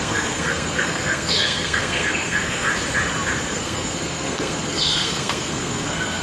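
Forest ambience: a bird repeats a short, high, falling call about every three seconds, three times, over softer runs of quick notes and a steady high-pitched insect drone.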